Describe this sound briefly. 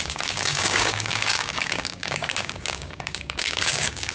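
Hands rummaging through packing paper and plastic-bagged toys in a cardboard shipping box: continuous crinkling and crumpling, broken by a few brief pauses.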